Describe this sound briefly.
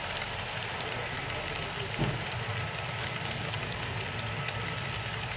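Model freight train rolling past on a layout: a steady rumble of the cars' wheels on the track.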